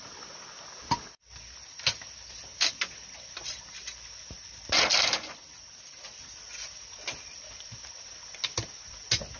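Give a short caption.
Scattered knocks and clatters of handwork with stones and bamboo.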